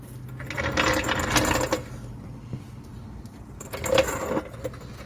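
Red steel floor jack rolled across a concrete floor, its wheels rattling, in a longer run about a second in and a short one around four seconds in.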